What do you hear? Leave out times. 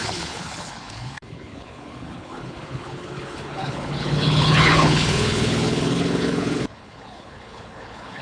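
Cars pulling away past the roadside one after another, their engines accelerating. A Bentley Continental Flying Spur passes first, with a rising engine note. A red sports car follows.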